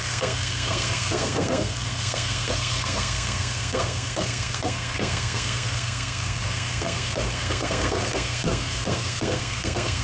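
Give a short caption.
Food sizzling in a hot pan while a metal utensil repeatedly clinks, knocks and scrapes against it in an irregular stirring rhythm, over a steady low hum.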